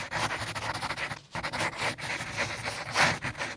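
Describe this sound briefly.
Drawing on paper: quick, irregular scratchy strokes of a pen tip across the sheet, with short pauses between lines.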